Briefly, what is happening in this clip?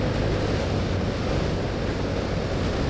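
Motor scooter engine running at road speed under heavy wind rush on a helmet-mounted microphone. The engine note rises and falls a few times as the throttle changes.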